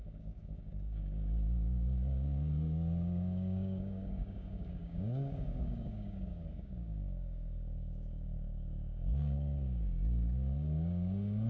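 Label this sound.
car engine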